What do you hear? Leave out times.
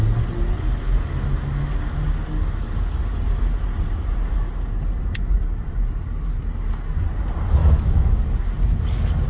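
Car driving, heard from inside the cabin: a steady low rumble of engine and tyres on the road.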